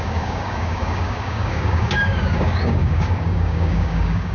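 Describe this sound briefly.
Moving Indian Railways passenger train heard from inside: a heavy steady rumble with rattling knocks from the gangway between coaches.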